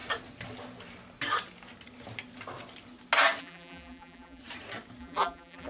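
Sliced onions and tomatoes being stirred around in a metal roasting tray, with a few scrapes and clinks against the tin. The loudest comes about three seconds in, and the sound cuts out briefly at the end.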